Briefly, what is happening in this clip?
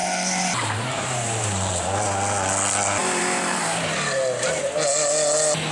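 Citroën C2 rally car's engine revving hard and dropping back again and again, rising in pitch through the gears and falling off for tight tarmac corners. The sound breaks off abruptly a few times where different passes are cut together.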